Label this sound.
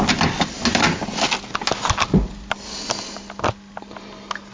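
ignition lock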